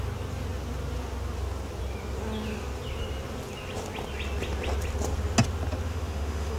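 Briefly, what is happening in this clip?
Steady, low hum of a calm honey bee colony buzzing in an open Langstroth hive as its frames are lifted out. A few sharp knocks break in.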